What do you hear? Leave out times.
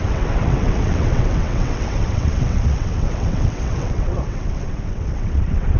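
Ocean surf breaking and washing up the beach, over a steady low rumble of wind buffeting the microphone.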